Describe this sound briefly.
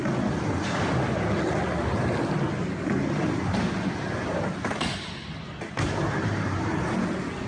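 Skateboard wheels rolling through a skatepark bowl, a steady rumble broken by several sharp clacks of the board striking the surface or coping.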